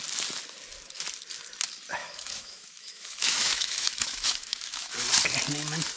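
Footsteps crunching and rustling irregularly on a forest path, louder about three and a half seconds in and again near the end, with a brief voiced sound just before the end.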